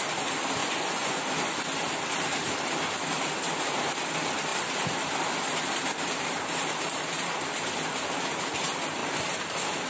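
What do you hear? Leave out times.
Steady heavy rain, a dense even hiss that does not let up.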